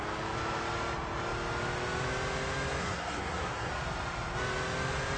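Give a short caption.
Air-cooled flat-six of a Porsche 911 (964) pulling at highway speed, its pitch rising slowly and breaking off several times as revs change. A heavy rush of road noise runs underneath.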